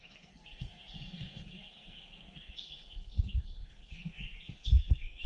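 Many small birds chirping and calling together in a continuous dawn chorus of short, high notes. A few loud, low thumps come close together near the end.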